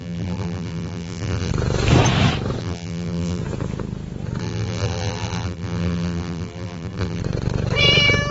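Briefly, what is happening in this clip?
Seal point Siamese cat purring steadily.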